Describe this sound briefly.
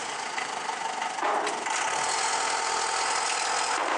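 John Deere 6210 tractor's diesel engine running and revving up and down as it works its front-loader forks, with occasional knocks.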